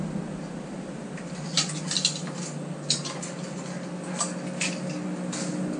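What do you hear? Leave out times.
Light metallic clicks and clinks of thin refrigerator capillary tubing being drawn out and uncoiled by hand.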